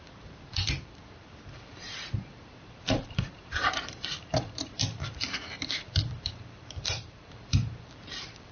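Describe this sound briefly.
Small magnetic balls clicking and clacking as they snap together and are pressed into place by hand: irregular sharp clicks.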